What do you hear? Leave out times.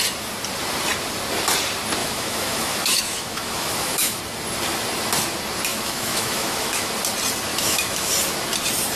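Metal spatula and tools knocking and clinking against a fish-shaped kamaboko mould and the work table as surimi paste is smoothed.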